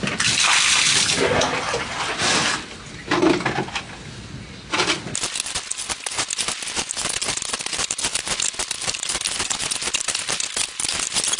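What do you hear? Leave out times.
Water scooped and poured by hand from a plastic bucket to flush a toilet, heard as several separate splashing pours.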